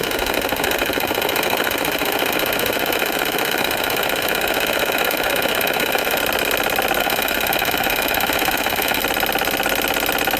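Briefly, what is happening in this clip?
Small Solar Engines hot air engine running steadily under its flame, its flywheel and piston linkage giving an even mechanical running sound.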